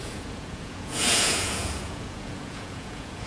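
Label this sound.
breathing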